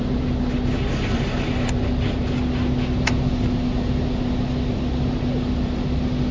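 Steady rumble and hum of automatic tunnel car wash machinery, heard from inside the car's cabin. A brief hiss comes about a second in, and two sharp clicks fall near the middle.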